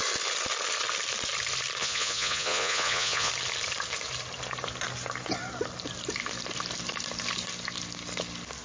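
Chopped onion and curry leaves dropped into hot oil in a clay pot: a sudden loud sizzle, then steady frying full of sharp crackles that slowly dies down.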